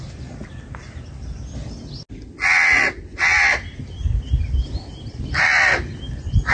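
A crow cawing: a series of six short, harsh caws, starting about two and a half seconds in.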